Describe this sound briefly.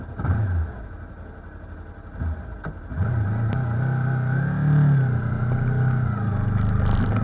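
Yamaha R3's parallel-twin engine riding along.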